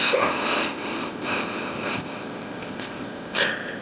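A man crying: a loud sniff right at the start, then quiet, shaky breathing. A brief sharp click comes near the end.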